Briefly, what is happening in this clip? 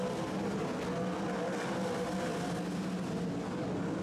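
A pack of 360 winged sprint cars with their V8 engines running hard in the race, the engine notes wavering up and down as the cars go through the turn on the dirt track.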